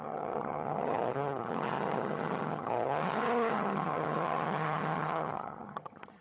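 Ferrari sports car engine heard from inside the cabin, its revs rising and falling several times as the car is driven hard through corners, with road and tyre noise. About a second before the end the engine sound drops away sharply, leaving a few light clicks.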